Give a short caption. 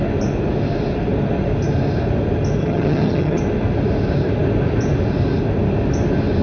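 Steady low rushing noise.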